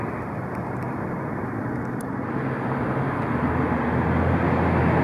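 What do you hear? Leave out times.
Steady road traffic noise.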